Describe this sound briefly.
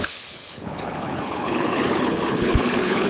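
Diesel city bus running close by.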